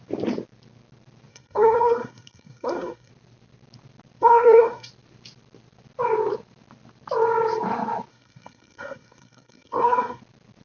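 A three-and-a-half-week-old kitten mewing repeatedly: about eight short, high cries spaced a second or so apart.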